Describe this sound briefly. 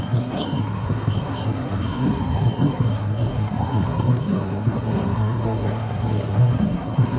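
Vehicle siren wailing.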